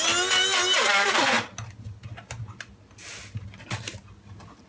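Small electric blade coffee grinder running on thick ground cocoa-nib paste. Its pitch sags and recovers over and over as it labours, and it cuts off about one and a half seconds in. Light clicks and knocks follow as the grinder is handled and its lid taken off.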